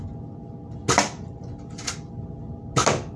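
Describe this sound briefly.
A Nerf blaster being fired over and over at cardboard targets.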